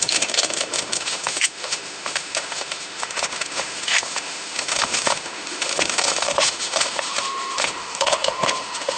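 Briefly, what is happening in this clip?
Handling sounds of Dore Westbury milling machine parts on a timber stand.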